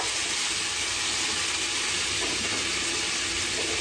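Hot oil sizzling steadily in a wok as masala-coated whole boiled eggs fry in it.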